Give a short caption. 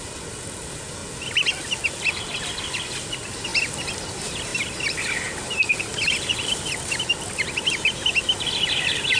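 African wild dogs twittering and squeaking: many short, high chirps.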